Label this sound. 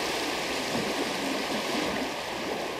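water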